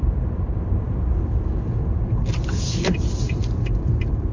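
Steady low rumble of a car driving, heard from inside the cabin. About halfway through there is a brief swell of hiss, and a run of light ticks comes near the end.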